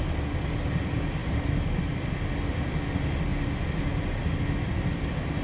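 Steady low rumble inside the cockpit of a Phenom 300 business jet taxiing on its idling twin turbofans, with a faint pulsing hum about two or three times a second.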